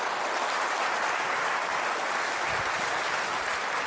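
Conference audience applauding, a steady round of clapping.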